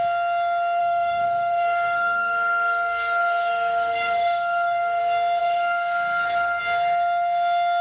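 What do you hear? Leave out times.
Federal Signal 2001-SRN rotating tornado siren sounding a steady, unwavering tone during a scheduled test, its loudness swelling and easing slightly as the horn turns.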